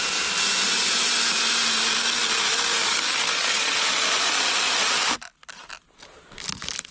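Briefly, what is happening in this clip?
Makita MUC101D 18V cordless handy chainsaw running and cutting through a log, a steady electric motor whine with the chain chewing wood.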